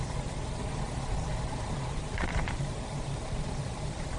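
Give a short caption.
Car engine and road noise heard from inside the cabin through a dashcam microphone, a steady loud low hum.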